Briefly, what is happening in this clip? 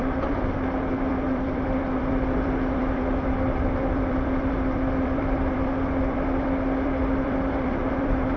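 Lyric Graffiti e-bike's electric motor whining steadily under power.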